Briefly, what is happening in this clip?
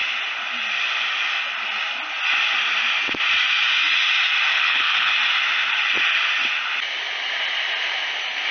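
Airbrush spraying thinned black surfacer: a steady hiss of air and paint that swells and eases as the trigger is worked.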